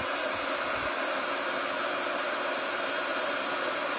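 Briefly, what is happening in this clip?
Small electric inflator pump running steadily as it blows air into a beach ball: an even rush of air over a constant motor whine.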